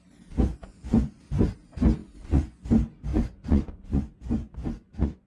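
Steam locomotive chuffing, its exhaust puffs quickening from about two a second to nearly three a second as it gathers speed, then growing fainter toward the end.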